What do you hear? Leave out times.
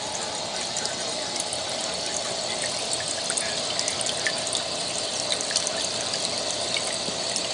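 Aquarium hang-on-back filter's outflow trickling and splashing steadily into the tank water.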